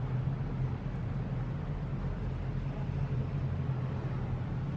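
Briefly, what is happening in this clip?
Whale-watching boat's engine running with a steady low hum.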